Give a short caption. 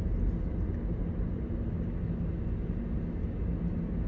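Car cabin noise while driving.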